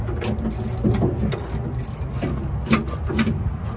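Hand ratchet wrench clicking in short irregular runs as a shock absorber mounting bolt is turned loose.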